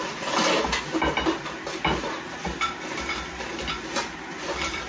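Clattering and knocks as chips are tipped out of an air fryer drawer onto a plate, the drawer tapping against the plate. The loudest knock comes about two-thirds of a second in, with a cluster of smaller clatters over the next second or so and a few lighter taps after.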